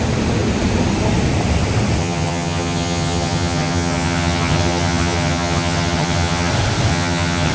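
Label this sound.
waterfall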